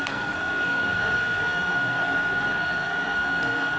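Steady high-pitched electrical whine over a low machine hum from the benchtop lab equipment, with a single light click about a quarter second in.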